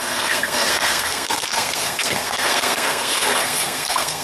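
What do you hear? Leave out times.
Bathwater sloshing and dripping in a bathtub as a person moves about and washes in it: irregular small splashes and drips that come and go, busier at some moments than others.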